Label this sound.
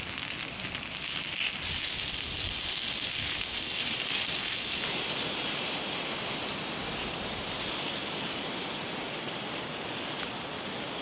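wood fire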